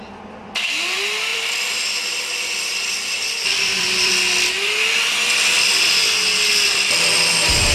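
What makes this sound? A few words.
angle grinder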